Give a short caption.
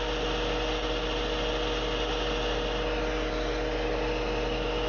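Steady electrical hum and motor whine of running workbench equipment.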